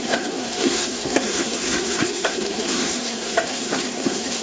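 Ground meat and chopped onion sizzling as they sauté in a metal pot, stirred with a spoon that scrapes and clicks against the pot now and then.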